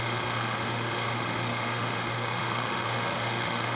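Vacuum pump of a URG air sampler running with a steady, even hum as the system is pulled down for a leak check.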